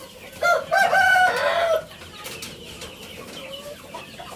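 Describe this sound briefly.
Aseel chickens calling in their pen.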